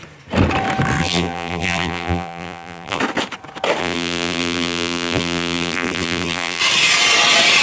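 A run of short clips: clicks and a steady thin tone around a car key turned in the ignition, then boots crunching in snow, then, loudest, from about two-thirds of the way in, an ice auger's spiral blade cutting down through pond ice and churning up slush.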